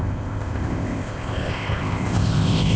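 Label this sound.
scooter engine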